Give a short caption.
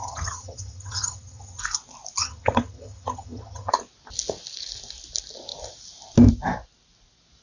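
Close-miked eating: biting and chewing dense, sticky yakgwa (Korean honey-fried cookies), one piece topped with ice cream, with many short wet mouth clicks.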